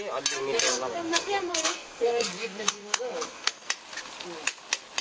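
Steel ladle stirring food in an iron karahi, scraping and clinking against the pan in frequent sharp clicks, with food sizzling in the hot oil. A person's voice talks over the first few seconds.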